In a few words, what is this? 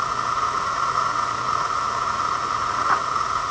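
hiss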